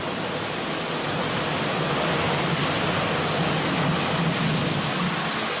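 About 85 gallons of water released at once and pouring down a tall vertical panel, a steady heavy rush of falling water.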